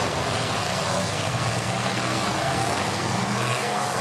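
Engines of demolition derby trucks running together in a loud, steady drone.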